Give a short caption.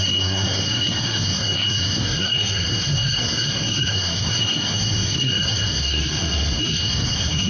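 Steady high-pitched insect trill, rapidly pulsing.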